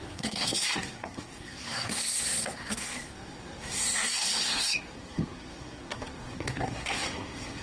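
Wood scraping on the stone of a wood-fired brick oven as the wooden oven door is taken off and loaves are slid in: three rasping scrapes, the third the loudest, then a few light knocks as the door is set back.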